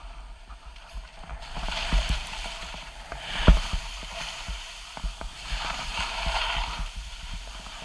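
Skis hissing and scraping over snow on a steep descent, over a low rumble, with several sharp knocks, the loudest about three and a half seconds in.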